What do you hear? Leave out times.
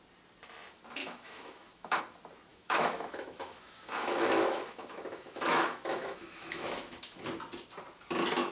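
Plastic drain hoses being handled and pushed into a wall-mounted washer outlet box: irregular knocks, clicks and scraping rustles.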